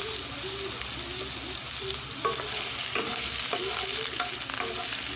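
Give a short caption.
Sliced red onions sizzling in hot oil in a pot, stirred with a wooden spatula that scrapes and taps against the pan.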